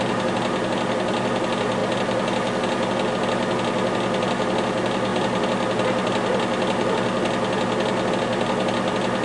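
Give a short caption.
A machine's motor running with a steady, even hum of several held tones.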